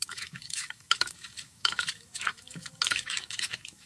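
Spoon and pestle knocking and scraping against a mortar while tossing shredded green papaya salad: a quick, irregular series of clicks and knocks.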